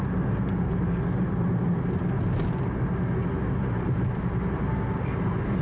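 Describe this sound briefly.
Steady road noise of a car driving at speed, heard from inside: a low, even rumble of tyres and engine with a fainter hiss above it.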